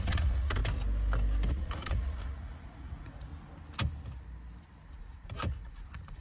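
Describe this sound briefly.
Hands working on a car's dismantled dashboard: sharp plastic clicks and rattles of trim, screen and connectors being handled.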